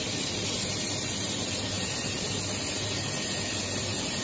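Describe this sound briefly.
PVC film extrusion line running: a steady, unchanging mechanical rush with a low hum underneath.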